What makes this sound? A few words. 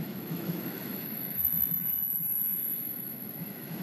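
freight train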